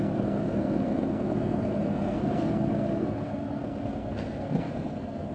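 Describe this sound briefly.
Mercedes-Benz Citaro city bus engine running with a steady hum.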